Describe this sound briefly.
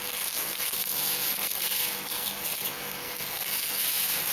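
Kitten playing with a feather: soft rustling and scratching of the feather and its paws on a cork floor, in short spells with a few light clicks.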